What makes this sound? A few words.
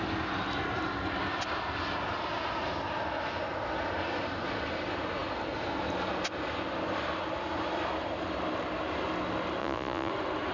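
jet airliner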